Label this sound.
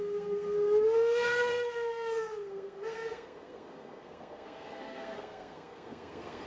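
steam locomotive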